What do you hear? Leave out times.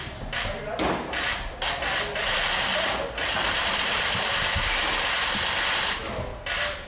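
Indistinct background voices with many scattered short clicks and knocks throughout.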